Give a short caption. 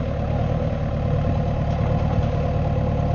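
JCB backhoe loader's diesel engine running steadily as its front loader bucket pushes sandy earth.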